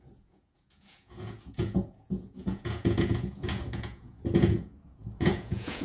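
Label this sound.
wire handling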